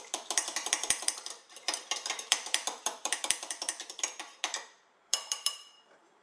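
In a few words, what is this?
spoon stirring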